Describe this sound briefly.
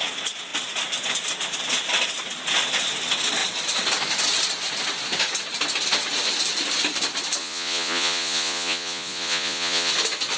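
Hailstorm: hailstones and heavy rain pattering and clattering on garden paving, leaves and surfaces, a dense steady crackle of countless small impacts.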